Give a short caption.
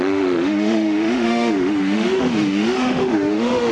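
A Honda four-stroke motocross bike's engine, heard from the rider's helmet camera, revving up and dropping back over and over as it is ridden hard through the gears around a dirt track, with a steady rush of wind noise.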